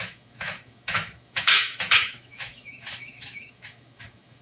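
Kitchen knife chopping garlic cloves on a wooden cutting board, about two sharp chops a second, the chops growing fainter in the second half.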